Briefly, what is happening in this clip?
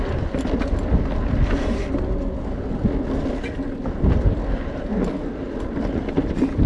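Mountain bike riding over a rough dirt trail: a continuous rumble of tyres and frame with rattling and frequent small knocks.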